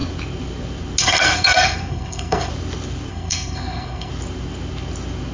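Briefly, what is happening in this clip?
Scattered clinks and taps of a metal table knife against a ceramic bowl and plate as a scone is spread and cut.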